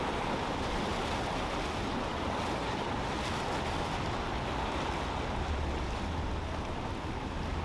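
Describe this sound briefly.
Ocean surf and churning whitewater, a steady rushing with some wind on the microphone.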